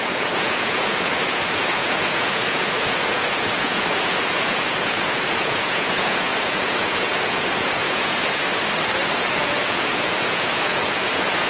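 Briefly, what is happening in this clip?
Stream water rushing, a steady, even noise of flowing water with no change throughout.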